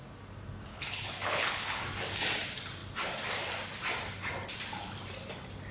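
Water splashing and sloshing at the pool's rocky edge as a polar bear moves in it, in uneven bursts from about half a second in, over a steady low hum.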